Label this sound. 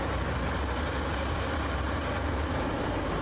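excavator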